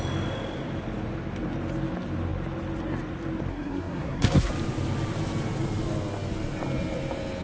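A car engine running with traffic noise, a steady low rumble. A single sharp knock comes about four and a half seconds in.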